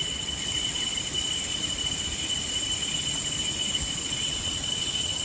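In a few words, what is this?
insects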